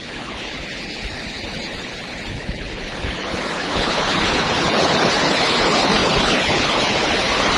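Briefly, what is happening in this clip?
Sea waves breaking and washing up a sandy beach, the surf rising and falling in two long surges with a quieter spell between them.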